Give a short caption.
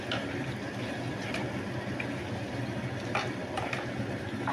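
Steady sizzle of spices and paneer frying in oil in a non-stick pan.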